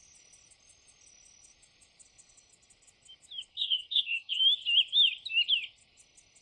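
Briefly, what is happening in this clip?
Lesser seed finch (curió) singing.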